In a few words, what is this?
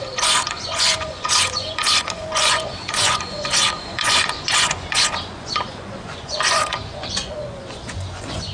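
ratchet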